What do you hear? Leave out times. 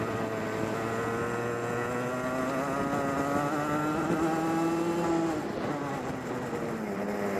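A racing kart's engine heard from on board. It revs up along each straight and drops off sharply into the corners, about half a dozen times.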